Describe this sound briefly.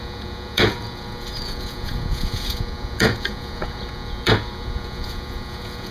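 Steel spike of a hatchet boring into a coconut's eye.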